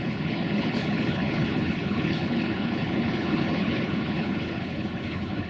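Steady drone of grain-loading machinery: a belt conveyor running as grain pours off its end into a hopper wagon, with engine noise underneath.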